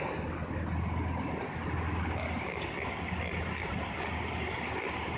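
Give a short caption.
Street traffic background.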